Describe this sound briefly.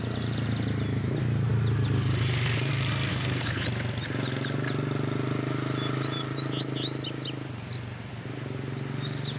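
Double-collared seedeater (coleiro) singing.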